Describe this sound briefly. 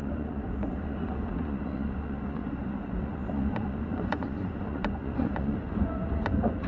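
Electric commuter train running along the track, heard from the driver's cab: a steady rumble of wheels on rail, with scattered sharp clicks.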